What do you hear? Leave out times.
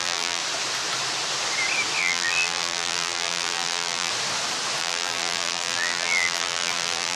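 Steady rush of a waterfall and cascading stream.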